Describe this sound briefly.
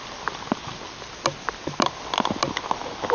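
Irregular sharp clicks and small snaps of dry twigs and needle litter being handled as a hand feels under a fallen log for a mushroom.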